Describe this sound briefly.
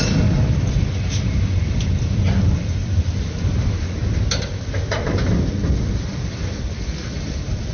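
Freight train boxcars rolling past on steel wheels: a steady low rumble on the rails, with a few sharp clicks and clanks now and then.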